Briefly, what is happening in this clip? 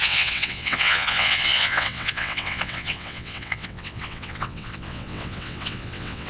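Pierogies frying in olive oil in a small pan over a twig stove, with a metal utensil clinking and scraping against the pan.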